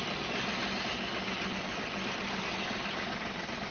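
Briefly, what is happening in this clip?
Tractor engine running steadily, its power take-off driving the sprayer's diaphragm pump so the tank keeps agitating while paint is added.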